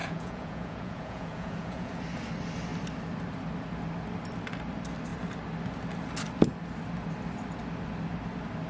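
Small metal parts and tools being handled on a workbench, with light clinks over a steady low hum. One sharp metallic click, the loudest sound, comes about two-thirds of the way in.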